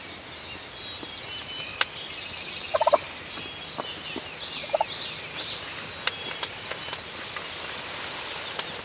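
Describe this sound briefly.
Distant wild turkey gobbling several times, each gobble a short rattling burst, over faint outdoor ambience. A few sharp clicks stand out.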